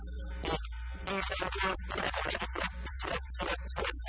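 A man talking in Spanish, starting after a brief pause, over a steady low hum.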